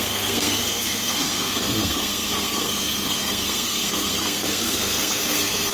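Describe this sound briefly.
Water pouring from a hose into a plastic baby bath, a steady splashing hiss as the tub fills. A few sharp clicks over it.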